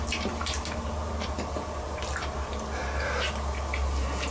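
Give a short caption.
Stew simmering in an open Dutch oven: faint, irregular bubbling pops and small clicks.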